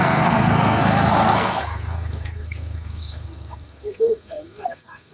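Steady high-pitched insect chorus, like crickets. Under it, a coarse rustling hiss stops abruptly about one and a half seconds in, and faint short chirps come near the end.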